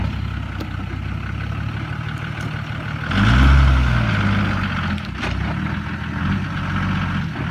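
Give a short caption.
Toyota LandCruiser 80 Series' 1HD-T 4.2-litre turbo-diesel straight-six running at low revs as the truck crawls through deep muddy ruts.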